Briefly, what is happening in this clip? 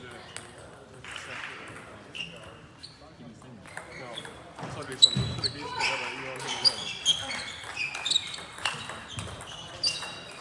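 Table tennis balls clicking on tables, bats and the floor around a sports hall, with scattered short shoe squeaks on the hall floor and voices in the background.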